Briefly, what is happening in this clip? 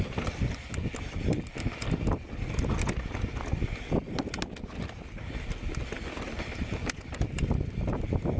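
Mountain bike rolling over a rocky trail: tyres running on rock and grit, with frequent knocks and rattles from the bike, over a steady wind rumble on the microphone.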